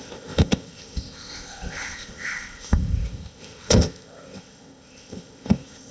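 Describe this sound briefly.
Plastic push clip under a Ford Figo Aspire's front bumper extension being worked loose with a plastic trim-clip remover: a series of sharp clicks and knocks.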